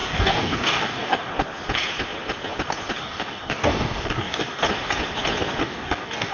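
Ice hockey board battle: a heavy thump of a player being driven into the boards and glass right at the start, then scattered clacks and knocks of sticks, skates and bodies against the boards and ice as the players fight for the puck.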